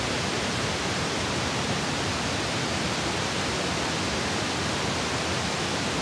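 Steady, even hiss with no other sound: the recording's background noise.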